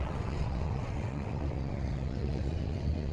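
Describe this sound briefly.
Double-stack container freight train rolling past, a steady low rumble of wheels and cars on the rails.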